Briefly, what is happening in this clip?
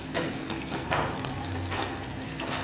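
Vermicelli roasting in ghee in a stainless steel wok, stirred with a steel ladle: sizzling, with frequent irregular scrapes and clinks of the ladle against the pan.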